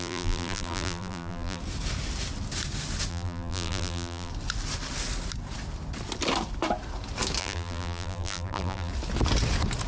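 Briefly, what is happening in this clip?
Dry leaves, twigs and ivy crackling and rustling as a litter-picker grabber jabs and snaps at litter in the undergrowth, with many scattered clicks.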